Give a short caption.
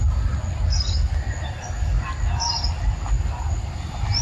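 Outdoor ambience of birds chirping in short scattered calls over a low steady rumble.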